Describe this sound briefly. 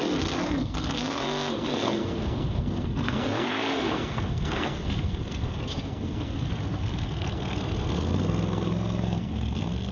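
Formula offroad car's engine revving hard. Its note rises and falls again and again in quick swells as the throttle is worked.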